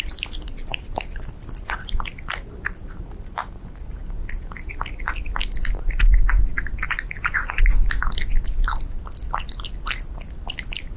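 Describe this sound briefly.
A cat eating wet cat food with egg yolk from a glass plate, close up: steady wet chewing, licking and lip-smacking, heard as many quick irregular clicks. A few dull low thumps stand out.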